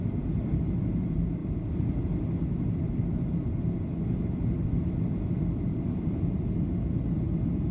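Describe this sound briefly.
Steady cabin noise inside a Boeing 737-800 in descent: a dense rumble of its CFM56-7B turbofan engines and rushing air, with a steady low hum.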